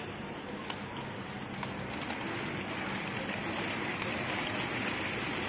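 Light rain falling: a steady soft hiss, with a couple of faint drop ticks about one and two seconds in.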